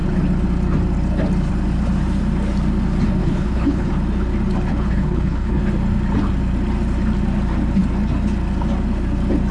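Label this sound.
outboard motor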